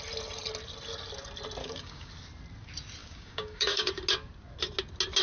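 Water running from a kitchen tap for about two seconds, then a run of loud, irregular splashes and clatters.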